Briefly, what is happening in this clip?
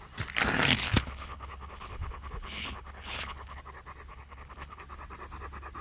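A large dog panting rapidly and steadily through its open mouth.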